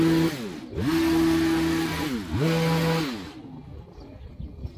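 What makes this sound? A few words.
hedge trimmer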